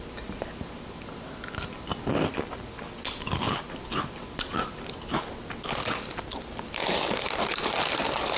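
Crunchy Flamin' Hot Cheetos being bitten and chewed close to the microphone. A series of sharp crunches starts about one and a half seconds in, and the crunching becomes dense and louder in the last few seconds.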